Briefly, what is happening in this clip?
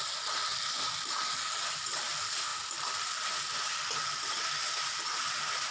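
Chopped onions, tomatoes and cashews frying in oil in a metal pan, a steady sizzle, while a wooden spatula stirs and scrapes against the pan in quick, irregular strokes.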